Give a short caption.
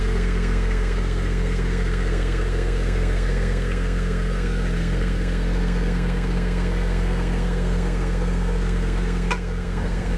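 Kubota B2601 compact tractor's diesel engine running as it powers the backhoe.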